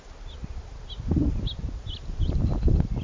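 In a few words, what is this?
bird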